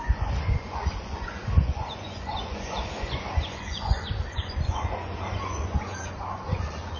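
A man blowing in repeated puffs into a nest of dry grass to fan a char-cloth ember into flame; the breath hits the microphone as irregular low thumps.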